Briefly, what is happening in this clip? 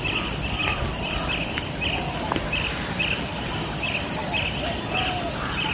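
Countryside wildlife ambience.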